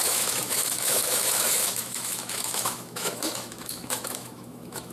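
A paper napkin rustling and crinkling in the hands. Then a few sharp clicks and taps from handling a foam takeout container to pick up an egg roll.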